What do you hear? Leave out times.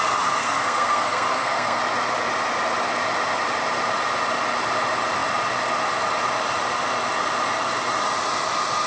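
Hand-held hair dryer running steadily, a constant rush of blown air with no change in speed.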